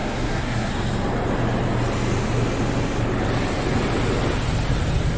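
Automatic car wash spraying pre-soak onto the car, heard from inside the cabin as a steady hiss of spray on the glass and body over a low machine hum.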